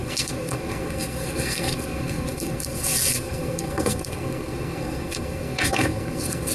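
Small clicks and taps from hands handling a metal alligator hair clip, ribbon and craft tools on a tabletop, with a brief hiss a little before the middle and the loudest double click about five and a half seconds in.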